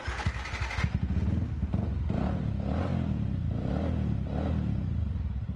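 Yamaha FZ155 (V-Ixion R) 155 cc single-cylinder engine started on the electric starter, catching about half a second in and then idling steadily.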